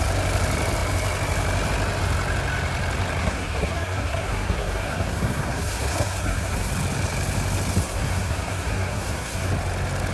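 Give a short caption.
Kubota tractor's diesel engine running steadily under load while its side-mounted boom mower cuts grass, a constant low hum with a steady higher whine over it.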